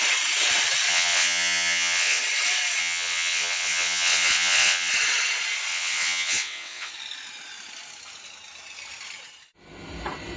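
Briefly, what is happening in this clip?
Handheld electric circular saw ripping along a rough cedar board.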